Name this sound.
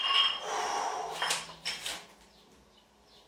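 dumbbell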